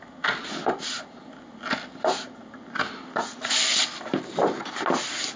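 Bookbinding awl piercing sewing holes through the fold of a paper signature: a string of sharp, irregularly spaced pops. Paper rustles briefly about three and a half seconds in and again near the end as the sheets are shifted.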